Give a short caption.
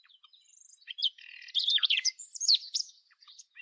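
Nightingale singing.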